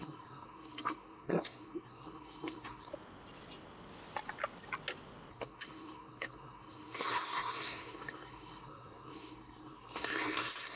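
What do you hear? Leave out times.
Crickets chirping steadily in a high, pulsing trill, with scattered knocks and rustles.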